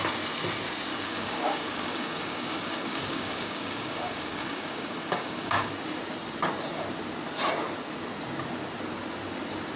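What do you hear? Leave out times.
Milk sizzling in a hot nonstick pan of roasted desiccated coconut as a wooden spatula stirs the mix, the sizzle fading slowly. Sharp knocks of the spatula on the pan stand out.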